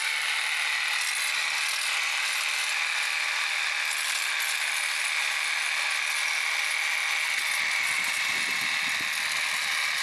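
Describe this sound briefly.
Reciprocating saw with a flat blade running steadily as the blade scrapes barnacle crust off a boat's sterndrive lower unit, a continuous rattling buzz with no pauses.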